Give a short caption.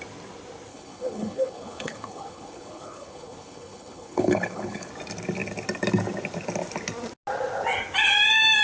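A rooster crowing.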